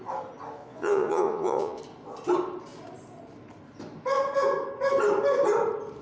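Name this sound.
dog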